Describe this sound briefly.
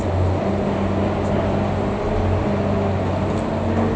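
Diesel engine of a rail yard switcher (shunting tractor) idling steadily.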